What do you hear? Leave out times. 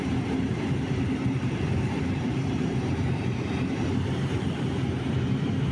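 Steady, loud drone of an aircraft's engine heard from inside the cabin, recorded on a phone while flying low over the forest. It is a low, even hum with no break or change.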